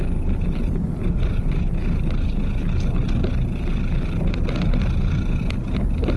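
Travel noise from a moving road vehicle: a steady low rumble with scattered clicks and rattles, and a short cluster of sharp knocks near the end.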